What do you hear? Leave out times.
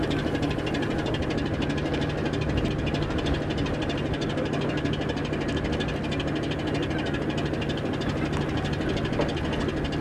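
Boat engine running steadily with a constant low hum.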